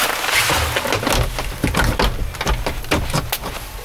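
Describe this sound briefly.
Camping gear being handled inside a small van: irregular clicks, knocks and light clatter.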